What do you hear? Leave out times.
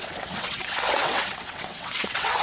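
Water being bailed out of a muddy ditch with a plastic bucket.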